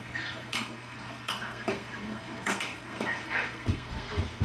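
A metal spoon stirring a pot of cooking meatballs, clinking sharply against the pot about once a second.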